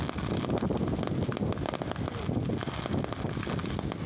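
Wind buffeting the microphone as a steady low rumble, with many sharp crackles and pops from a fireworks display.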